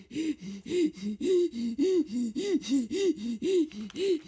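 A person's voice making quick, breathy panting huffs, about three or four a second, alternating between a higher and a lower pitch: the sound of plush toy characters running a chase.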